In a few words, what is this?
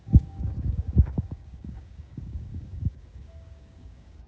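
handling noise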